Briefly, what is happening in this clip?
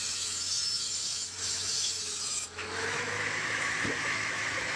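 Buzz saw on a Farmall Cub tractor's power take-off cutting through a thick wooden beam, a loud rasping rip over the steady hum of the tractor's four-cylinder engine.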